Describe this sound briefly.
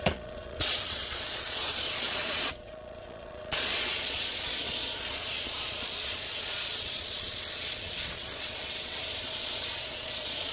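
A vacuum-forming table's pump starts with a steady motor hum.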